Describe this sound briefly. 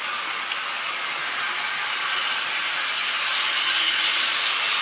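Model railway trains running round the track: a steady whirring hiss from the small electric locomotive motors and the wheels rolling on the rails.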